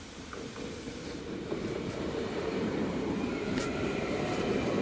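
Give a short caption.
NS VIRM double-deck electric train passing close at speed.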